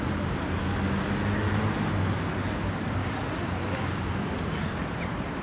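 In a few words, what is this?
street traffic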